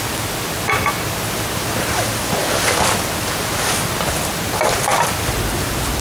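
A leather gun case and its metal strap buckles being handled: a few short clicks and knocks with soft rustling, loudest in a quick cluster of clicks about four and a half seconds in.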